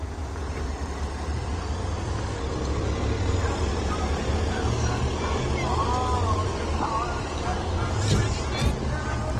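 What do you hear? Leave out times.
Heavy emergency-vehicle engines running as an ambulance and a fire rescue-engine drive slowly past, a deep rumble throughout.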